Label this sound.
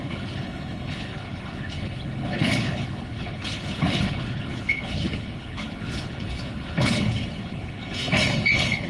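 train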